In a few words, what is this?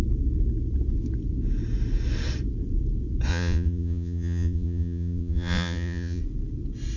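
breathing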